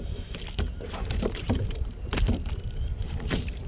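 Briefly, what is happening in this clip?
Steady wind rumble on the microphone with irregular clicks and knocks as a hooked trout and its lure are handled and unhooked with pliers on a plastic kayak.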